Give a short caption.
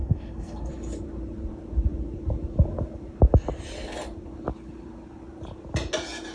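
Metal spoon clinking and scraping in a plastic bowl of crunchy cereal as a small child eats, with short bursts of crunching and rustling, over a steady low hum.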